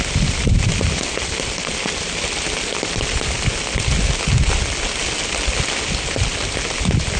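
Rain falling: a steady hiss with many separate drops landing close by as sharp, irregular ticks, and a few dull low thuds.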